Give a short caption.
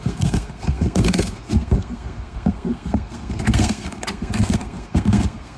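A cat chewing and biting at the edge of a cardboard box, close up: irregular crunching and scraping of the cardboard that keeps going in short bursts.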